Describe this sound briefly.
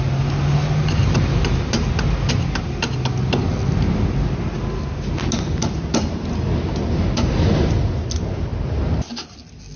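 A steel chisel scraping and peeling bark off a log mounted in a wood lathe: irregular crackling snaps and scrapes as bark chips break away, over a low steady hum.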